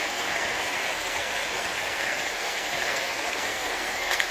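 Motorized Paw Patrol toy train running around its plastic track with a steady whir and rattle, and a couple of light clicks near the end.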